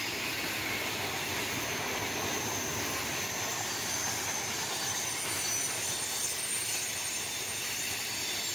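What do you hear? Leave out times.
A long freight train's cars rolling past at speed: a steady, loud rumble of steel wheels on rail, with faint high-pitched wheel squeals coming and going.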